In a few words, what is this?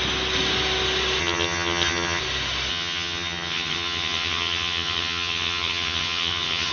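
table saw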